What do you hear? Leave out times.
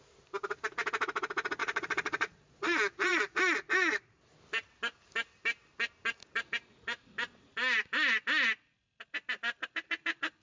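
Duck call blown in runs of loud, sharp quacks.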